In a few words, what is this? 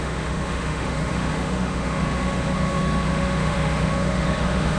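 engine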